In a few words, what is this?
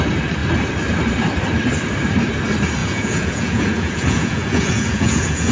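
freight train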